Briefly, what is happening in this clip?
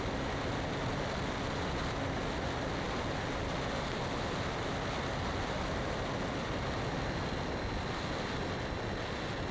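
Electric motor and propeller of a 2-metre RC glider running at steady power, heard from a camera on board.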